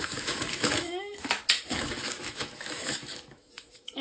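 Hard plastic coffee pods clicking and rattling against each other and the cardboard box as a hand rummages through them, a quick run of light clicks that thins out near the end.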